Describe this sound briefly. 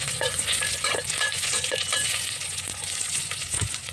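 A metal ladle stirring in an aluminium cooking pot of broth, scraping and clinking irregularly against the pot's sides with a light metallic ring.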